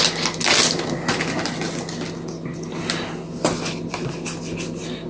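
Paper-and-foil rustling of a Magic: The Gathering booster pack and its cards being handled, louder in the first second, then faint flicks and slides of cards being leafed through, with another brief rustle a little past the middle.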